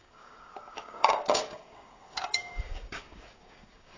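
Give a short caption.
Scattered clinks and taps of metal hand tools on a distributor hold-down clamp, with a couple of short metallic rings and a few dull low bumps.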